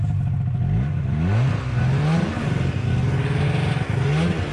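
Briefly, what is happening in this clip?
Snowmobile engine running, revved up several times, each rev rising in pitch and falling back, as the sled sits stuck in deep snow.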